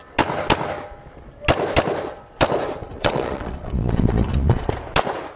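About eight pistol shots fired in a rapid string, several as quick pairs about a third of a second apart, each with a short echo trailing after it.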